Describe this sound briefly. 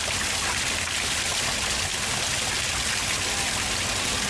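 Small waterfall pouring down a rock face and splashing into a shallow pool, a steady, even hiss of falling and splashing water.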